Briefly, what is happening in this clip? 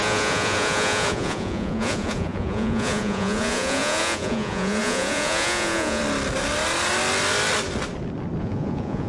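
Swapped LSX V8 of a drifting Nissan Silvette, heard up close and revving hard. The revs rise and fall again and again with brief lifts off the throttle.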